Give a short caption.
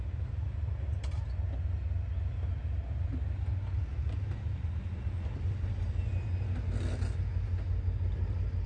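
Passenger train rolling slowly past at close range.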